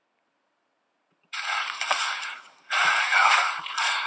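Silence, then about a second and a half in a replayed phone video's outdoor sound starts: a loud, even rough hiss of open-air noise with faint high steady tones above it. It dips briefly just before the three-second mark.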